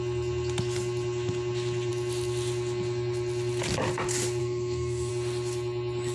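A small glass bottle clatters as a kitten knocks it over, a short cluster of sharp knocks about three and a half seconds in, with a few faint taps before it. A steady electrical hum runs underneath.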